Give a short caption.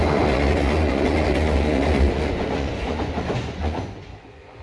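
Freight train of cement tank wagons crossing a steel girder railway bridge.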